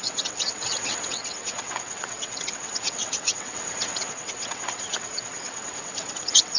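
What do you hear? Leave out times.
A steady, very high-pitched insect trill like a cricket's.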